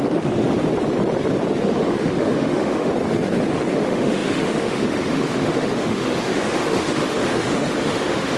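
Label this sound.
wind and surf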